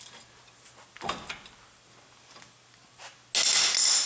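Impact wrench firing in two short, loud bursts near the end, breaking loose the caliper bracket bolts on a truck's front steering knuckle, after a light metal clunk about a second in.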